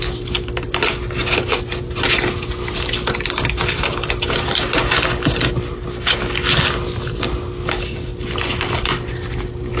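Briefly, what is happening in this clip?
Sheet of origami paper being folded by hand.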